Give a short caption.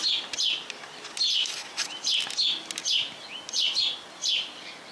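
House sparrow fledgling begging.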